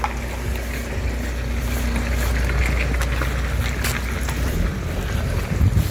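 Wind rumbling on the microphone outdoors, a steady low buffeting with a few faint clicks; the rumble eases off about four and a half seconds in.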